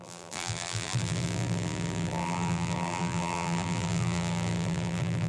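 KTM 125 Duke single-cylinder motorcycle engine, fitted with an EC-approved exhaust, started on the starter. It catches about half a second in and then idles steadily, with a deep note.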